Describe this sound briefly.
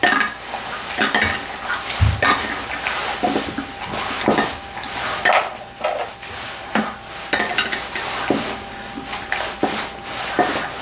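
Dog eating treats from a stainless steel bowl.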